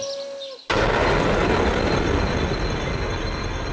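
A drawn-out spoken vowel trails off, then a loud, deep rushing rumble cuts in suddenly about a second in and carries on, easing only slightly.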